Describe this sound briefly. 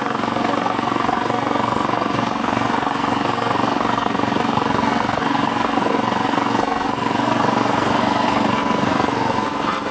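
7¼-inch gauge miniature railway train running along the track, heard from a carriage: the locomotive's small engine running steadily with the rattle of wheels on rails.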